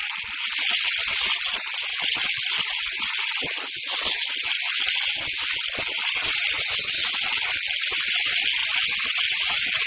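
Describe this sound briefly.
Steady high-pitched hiss, the noise floor of an old VHS recording of a TV broadcast, with only faint, broken sound beneath it and no commentary.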